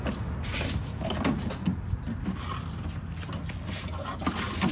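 Steel drawers of a Kennedy machinist's tool chest sliding open and shut, with a few short metal knocks and clicks, about a second in and again near the end.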